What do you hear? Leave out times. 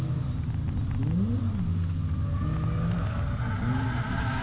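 A drifting car's engine revving up and falling back again and again, with its rear tyres squealing as they slide.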